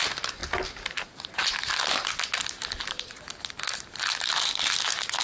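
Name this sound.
foil wrapper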